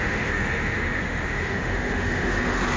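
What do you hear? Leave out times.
Highway traffic.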